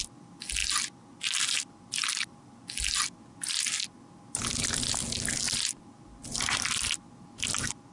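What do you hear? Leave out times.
Gloved hands handling lipstick packaging and tearing open the paper wrapper of an alcohol prep pad, making a run of short, crisp crinkling and scraping noises with brief pauses between them.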